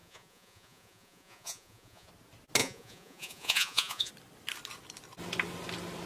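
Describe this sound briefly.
Kitchen prep sounds: a few sharp knocks and taps of hands and utensils on a steel pot and a ceramic bowl.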